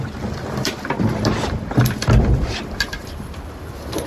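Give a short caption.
Scattered knocks and clatters from a landing net and fishing gear being handled on a dock.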